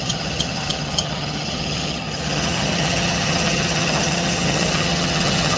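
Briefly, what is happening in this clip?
Large diesel engine of a Hitachi crawler crane at a pile-driving rig idling steadily with a low hum.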